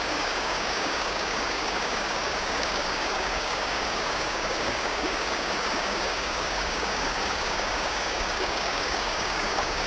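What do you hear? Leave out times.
Small rocky brook rushing over stones and riffles, a steady rush of water.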